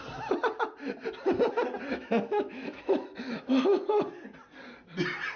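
A man laughing hard in short repeated bursts, bent over with the laughter.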